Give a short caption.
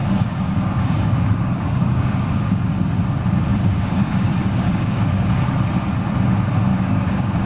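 John Deere 9560STS combine harvester running steadily under load while harvesting corn, an even drone of engine and threshing machinery, mixed with a tractor running alongside.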